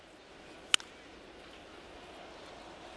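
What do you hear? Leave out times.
Steady ballpark crowd murmur.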